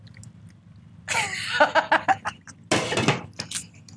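Two people laughing loudly in breathy bursts, starting about a second in and breaking out again around the middle, over a low steady hum.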